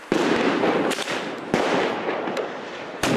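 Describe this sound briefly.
2.5-inch salute shells (big nuts) exploding on the ground.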